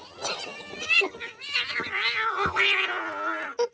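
Domestic cat yowling in protest as its pillow is pulled away: a few short rising calls, then one long drawn-out call in the second half.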